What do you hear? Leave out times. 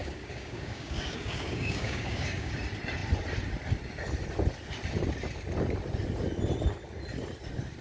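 A long rake of covered freight wagons rolling past, with a steady wheel rumble, brief thin wheel squeals now and then, and clacks over rail joints.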